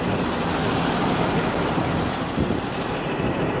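A motorhome's engine running steadily at idle: a constant low rumble.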